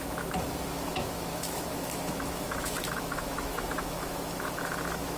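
Wooden skewer stirring beeswax pellets in a glass Pyrex measuring cup, making light clicking and rattling, with two sharper clicks about half a second in, over a steady low hum.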